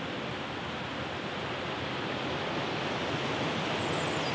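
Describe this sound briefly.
Water pouring over a stepped river weir.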